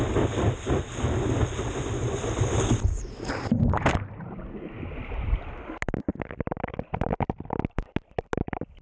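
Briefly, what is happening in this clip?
Waterproof action camera in breaking lake surf: a loud rush of wind and churning water on the housing with a heavy low rumble.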